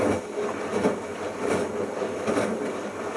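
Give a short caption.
Bosch Logixx WAS32461 washing machine drum turning in one direction with a small load of wet shirts tumbling inside, with irregular light knocks and rubbing.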